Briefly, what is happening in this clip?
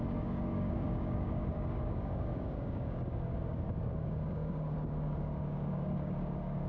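Honda FourTrax Foreman ATV's single-cylinder engine running steadily under way on a dirt trail, mixed with wind and rattle.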